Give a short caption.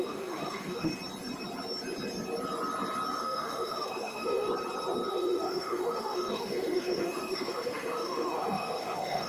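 Steady high whine and hum of jet aircraft on an airport apron, with several pitches held throughout.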